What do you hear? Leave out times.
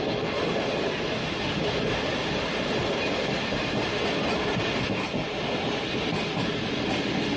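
Running noise of a moving train heard from on board: a steady rumble and clatter of wheels over the rails, with a few sharper knocks.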